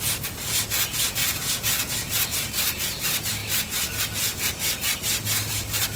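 Plastic manure-fork tines scratching back and forth over a horse's coat: a faint, even scratching of quick strokes, several a second.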